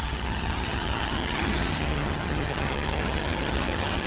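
Road traffic on a wet road, with a tanker lorry passing close: its engine rumble and tyre noise build up about one and a half seconds in and stay loud.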